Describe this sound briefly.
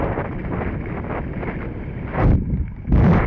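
Mountain bike riding down a dirt trail: tyres rumbling with knocks and rattles over bumps.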